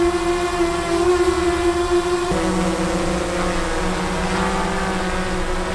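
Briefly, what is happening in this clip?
DJI Mavic quadcopter drones (Mavic Air, Mavic Pro and Mavic 2 Zoom) hovering in turn close to the microphone: a loud, steady propeller whine made of several pitched tones.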